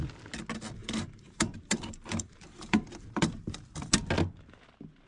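Irregular sharp clicks and taps of an HVAC control circuit board being worked and popped off its plastic standoffs by hand and tool, with the loudest snaps in the middle.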